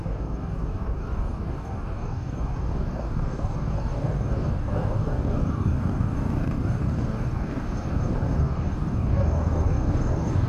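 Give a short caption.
Motorcycle riding through city traffic: the engine's steady low hum mixed with road and wind noise and the sound of other traffic around it.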